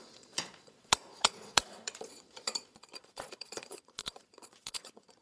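Steel chisel chipping and picking out old lime-and-sand mortar from a crack between bricks: an irregular run of light, sharp clicks and taps. The mortar is loose and crumbles away easily.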